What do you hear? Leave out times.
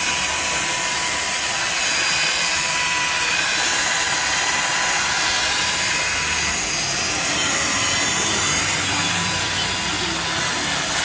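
Electric rotary polisher running steadily with a constant whine while its buffing pad works over a motorcycle's plastic body panels.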